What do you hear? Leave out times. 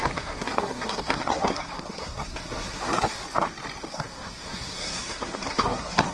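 Mountain bike ridden along a dirt trail: a steady rush of wind on the microphone and tyres rolling over the ground, with frequent knocks and rattles from the bike over bumps.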